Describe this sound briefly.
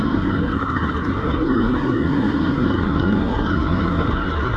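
KTM 300 two-stroke dirt bike engine under hard throttle. Its pitch climbs and drops again over and over as the rider accelerates, shifts and backs off.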